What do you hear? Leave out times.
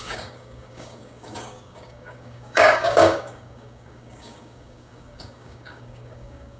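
Two brief clatters of a metal loaf pan knocking against a wire cooling rack and stone countertop as a baked loaf is turned out of the pan.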